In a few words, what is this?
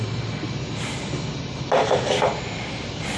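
footsteps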